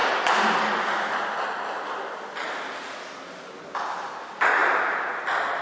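Celluloid-type table tennis ball being struck by rubber-faced bats and bouncing on the table, a handful of sharp, irregularly spaced hits, each with a long echoing tail.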